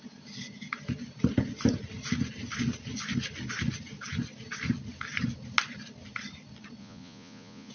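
Wooden rolling pin rolling back and forth over dough on a smooth worktop: a low rumble in rhythmic strokes, about two a second, with a few sharp clicks. It starts about half a second in and dies away near the end.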